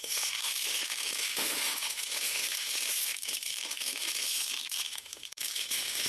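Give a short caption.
A plastic instant-noodle packet crinkling and crackling as it is handled.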